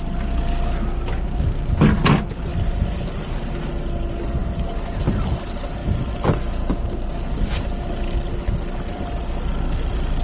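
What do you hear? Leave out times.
Outboard motor running steadily at trolling speed, a constant low hum with a steady whine. A few knocks on the boat.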